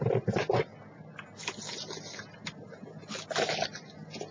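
Cardboard shipping box and plastic mail bags being handled: a few knocks in the first second, then rustling of the packaging twice.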